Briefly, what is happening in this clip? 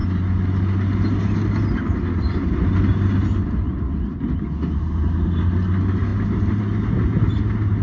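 Heavy diesel engine of earthmoving machinery working under changing load.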